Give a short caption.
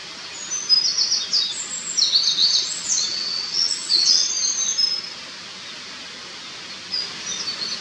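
Eurasian wren singing.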